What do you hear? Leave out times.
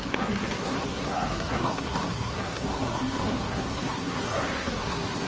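A garden hose spraying water over a racehorse, heard as a steady hiss, under the indistinct voices of people talking.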